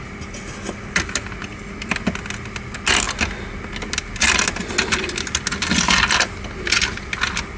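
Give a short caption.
Hard plastic twisty-puzzle pieces of a Crazy Octahedron Plus clicking and clattering as they are handled and fitted together during assembly. The clicks come singly and in uneven clusters.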